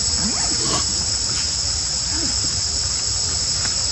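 Steady high-pitched buzz of an insect chorus in the forest, unbroken throughout.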